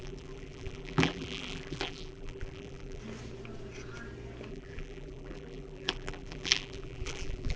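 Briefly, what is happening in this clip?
Deco mesh rustling and crinkling as a weaving needle is worked down through it, with scattered small clicks and taps of handling, over a steady low hum.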